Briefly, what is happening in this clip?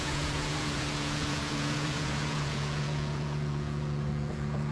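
Outboard motor of a small passenger boat running at a steady speed, with rushing water and wind noise.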